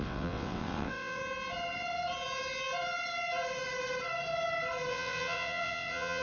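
A German fire engine's two-tone siren sounds, alternating between a low note and a high note. It starts about a second in, after a loud rushing noise.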